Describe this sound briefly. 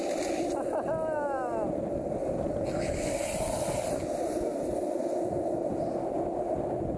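Skateboard wheels rolling fast down asphalt, a steady loud rumble with a constant drone.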